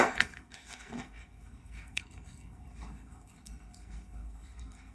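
Handling noise of small plastic parts: clicks and light rustling as the blue plastic pieces of a cheap mains tester screwdriver are turned over in the fingers and a small pen screwdriver is put down, with a few sharper clicks in the first half-second.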